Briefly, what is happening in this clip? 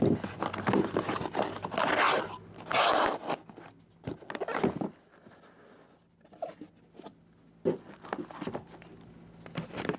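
Cardboard shipping case being opened and handled.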